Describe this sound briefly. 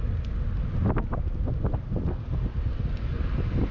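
Wind buffeting the microphone of a bicycle-mounted camera while riding, over a steady low rumble.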